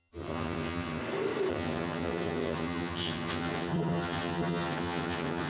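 Domestic pigeons cooing, with two louder low calls about three and a half and four seconds in.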